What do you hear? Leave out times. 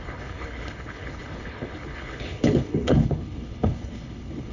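A metal utensil clinking against a stainless steel pan of potatoes and cabbage a few times.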